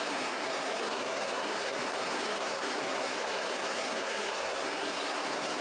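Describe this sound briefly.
Steady rushing of flowing river water, an even hiss-like wash with no distinct events.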